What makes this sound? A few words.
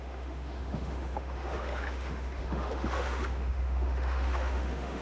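stream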